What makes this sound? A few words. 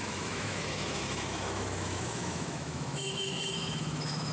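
vehicle engine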